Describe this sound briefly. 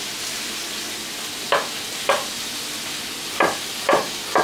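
Chef's knife striking an end-grain wooden cutting board while dicing an onion.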